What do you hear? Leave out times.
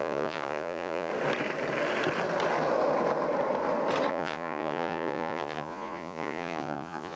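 Skateboard wheels rolling on pavement, broken by sharp clacks of the board popping and landing.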